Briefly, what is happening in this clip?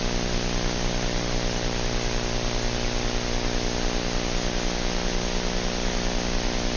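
Steady electrical hum and buzz under a constant hiss, with no other sound.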